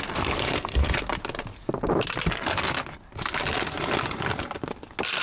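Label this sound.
dog food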